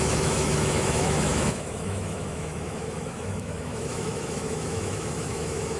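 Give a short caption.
Rice combine harvester's engine running steadily under load, a loud drone with a pulsing low hum.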